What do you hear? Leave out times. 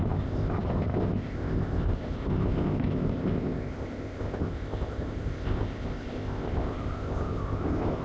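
Wind buffeting the microphone on an open ferry deck over the steady low rumble of the ship's engines.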